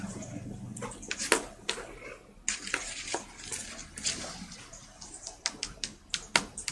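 Scattered light clicks and taps over faint room noise, with a few sharper clicks close together near the end.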